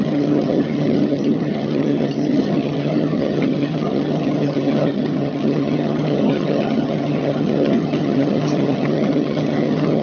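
Diesel multiple unit running along the line, heard from the driver's cab: a steady diesel engine drone over the rumble of wheels on rails, with a few faint clicks from the rail joints.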